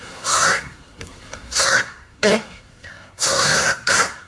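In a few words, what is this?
man's voice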